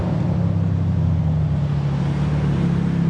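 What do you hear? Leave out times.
Several supercar engines running at low revs in slow-moving traffic.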